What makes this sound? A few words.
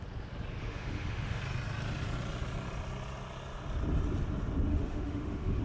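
vehicle engine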